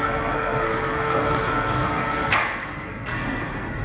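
Metro station and tunnel sound as a train approaches through the tunnel: a steady hum with several held tones. About two and a half seconds in there is a sharp click and the tones cut off.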